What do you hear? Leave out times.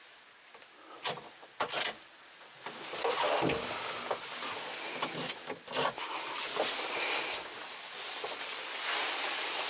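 Clicks, knocks and rustling inside a Kubota MZ775 tractor cab as hands move around the controls and clothing shifts, with the engine silent.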